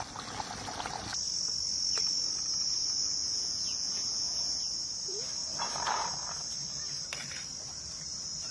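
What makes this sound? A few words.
cricket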